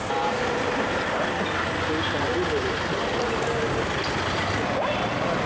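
Cars running as they move slowly past, a steady hum of engines and street noise, with scattered voices of people around them.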